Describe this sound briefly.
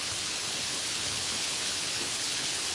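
Steady hiss of falling rain, with a few faint pops scattered through it.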